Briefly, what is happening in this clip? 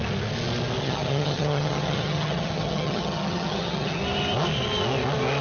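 Several motorcycle engines running together, revving up and down.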